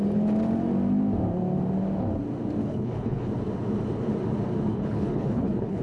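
2015 Audi RS3's turbocharged 2.5-litre five-cylinder engine heard from inside the cabin, rising in pitch under acceleration for about two and a half seconds. It then drops back and runs steadily at cruising speed with road rumble.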